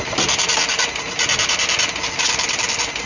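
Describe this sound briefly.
Rapid, dense rattle of suitcase wheels rolling over pavement, in two stretches with a short break between them and a few knocks early on.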